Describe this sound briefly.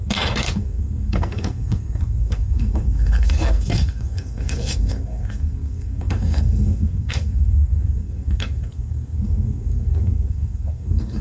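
Small plastic Lego pieces being handled and snapped together: scattered sharp clicks and light rattles.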